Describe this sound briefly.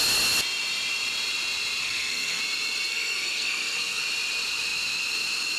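F-15 Eagle's jet engines running on the ground: a steady high-pitched whine over a loud rushing hiss.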